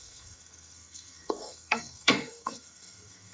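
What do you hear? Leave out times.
Black plastic spatula stirring sliced shallots, garlic, ginger and lemongrass in a nonstick wok.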